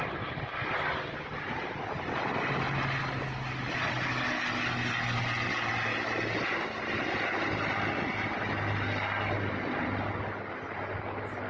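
Avro Lancaster bomber's four Rolls-Royce Merlin V12 engines and propellers running in a low flypast, a steady low drone. It is loudest about eight and a half seconds in, then eases off as the pitch drops a little while the aircraft moves away.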